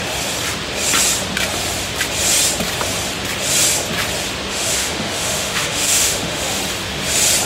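Hand-operated plunger air pump worked up and down, a whoosh of air on each stroke, about one stroke every second and a bit, pumping air into a vinyl inflatable pool.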